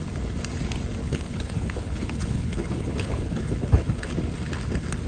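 Campfire of dry desert brushwood burning under a grill grate: a steady rush of flames with scattered small crackles and one sharper pop about four seconds in.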